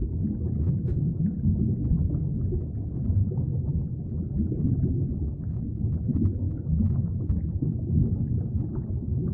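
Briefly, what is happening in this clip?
Steady, muffled low rumble of moving water heard by a camera submerged in a stream, with a couple of faint ticks.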